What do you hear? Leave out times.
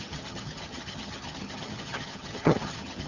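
Steady low hiss of classroom room noise with a few short knocks.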